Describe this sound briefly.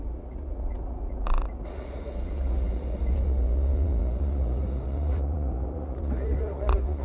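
Car cabin sound while driving on a wet road: a steady low engine and tyre rumble that swells as the car moves off and picks up speed.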